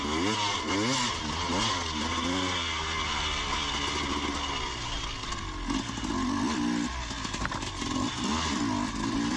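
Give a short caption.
Off-road motorcycle engine running under way, its revs rising and falling again and again through the whole stretch.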